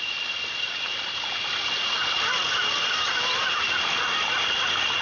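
Film soundtrack ambience fading in: a steady high whine over a hiss, joined about two seconds in by a run of short repeated calls, about four a second, like animal calls at night.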